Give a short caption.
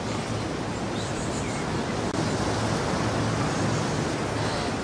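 Countryside ambience.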